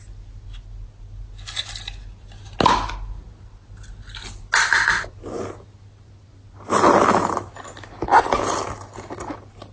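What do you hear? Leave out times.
Small plastic toy containers of glitter and sequins being handled, with scattered sharp clicks and light taps.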